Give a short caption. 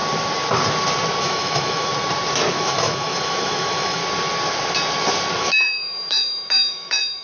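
Hand hammer striking a red-hot steel bar on an anvil to straighten it.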